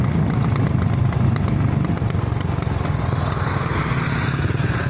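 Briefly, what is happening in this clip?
Motorcycle engine running steadily while riding, with wind and road noise rushing over the microphone.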